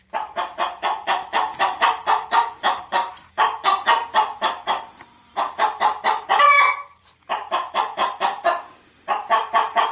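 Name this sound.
chicken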